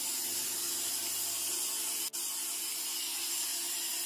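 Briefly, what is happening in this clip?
Atlas Copco GA15 gear-driven rotary screw air compressor running loaded and building pressure.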